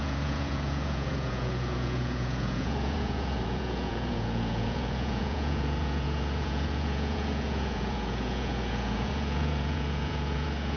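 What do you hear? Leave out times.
Yanmar EF393T four-wheel tractor's diesel engine running steadily under load while it pulls a rotary tiller through wet paddy mud. The engine note rises and falls slightly as the load changes.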